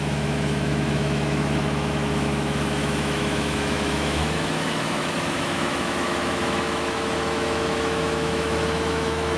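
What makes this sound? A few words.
skid steer engine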